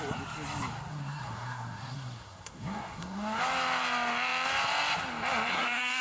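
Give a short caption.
Rally cars driven hard past the spectator, one after another, engine notes rising and falling through the gear changes.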